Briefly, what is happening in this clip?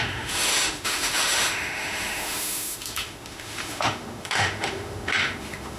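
Scattered metallic knocks and clanks from a steel floor jack and jack stand being set under the car.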